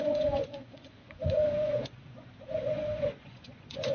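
A bird's repeated low calls: three drawn-out notes about a second and a quarter apart, each held level and then falling at its end.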